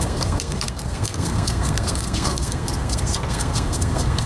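Irregular light clicks and taps, several a second, from small parts being handled and fitted onto a motorcycle fuel pump assembly by hand, over a steady low hum.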